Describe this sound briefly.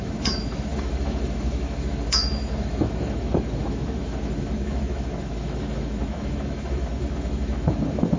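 Distant fireworks going off.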